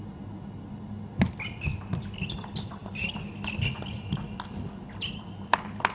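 Table tennis rally: the plastic ball clicking sharply off the rubber-faced bats and the table at an uneven pace, starting about a second in, with shoe squeaks on the court floor during the rally. A few more clicks near the end as the loose ball bounces.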